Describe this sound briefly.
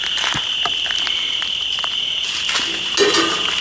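Steady high-pitched chorus of crickets, with a few light clicks and taps of a fork against a plastic container and paper plate as coleslaw is served onto buns.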